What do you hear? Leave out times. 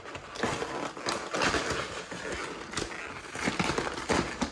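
Toy packaging being opened by hand: irregular crinkling, crackling and clicking of cardboard and plastic, with small knocks as the pieces are handled.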